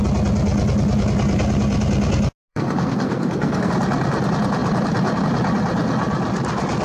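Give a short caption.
Engine of a motorized river boat running steadily under way.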